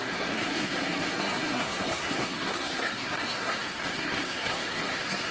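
Empty container flat wagons of a freight train rolling past, a steady rolling noise with the wheels clicking over rail joints about every half second.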